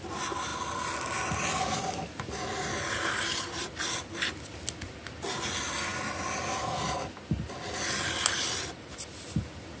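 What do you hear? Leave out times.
Scratch-off lottery ticket being scraped.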